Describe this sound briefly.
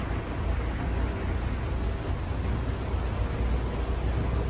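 Paddle steamer's paddle wheel churning through the water: a loud, steady rushing wash over a low rumble.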